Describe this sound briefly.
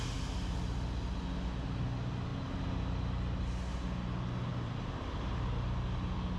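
Semi-truck diesel engine idling steadily.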